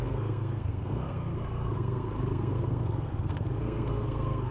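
Motorcycle engine running steadily at low speed over a rough, rocky track, heard from the rider's seat, with a couple of short clatters from the bike jolting over stones near the end.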